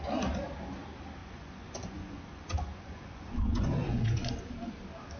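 Computer keyboard keystrokes typed slowly, a few separate clicks spaced a second or more apart. A heavier dull thump about three and a half seconds in is the loudest sound.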